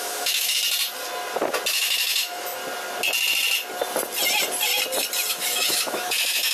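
Hand or power tool working on the steel of a tractor rotary tiller's rear door, in about six harsh, hissing scraping bursts, each about half a second to a second long, with a faint ring in them.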